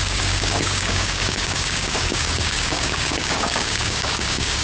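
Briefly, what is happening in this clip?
Steady rain falling.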